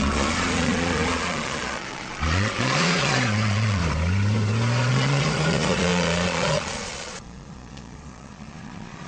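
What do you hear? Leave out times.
An off-road 4x4's engine revving under load.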